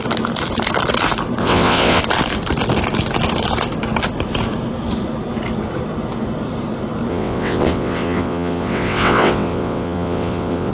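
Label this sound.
plastic packaging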